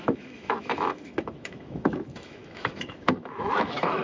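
Irregular clinks and knocks from sailboat rigging being worked on at the mast, with a longer rubbing rasp near the end.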